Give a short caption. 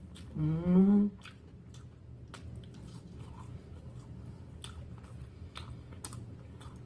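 A fork and knife clink and scrape on a metal plate as breaded chicken is cut and eaten, with chewing between the strokes.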